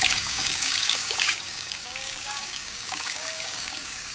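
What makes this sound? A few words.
water tap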